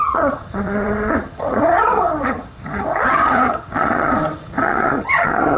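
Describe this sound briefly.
Karakachan puppies about two weeks old growling, whining and yipping in a string of short calls.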